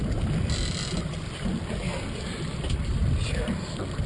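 Steady low rumble aboard a small fishing boat at sea, with wind on the microphone.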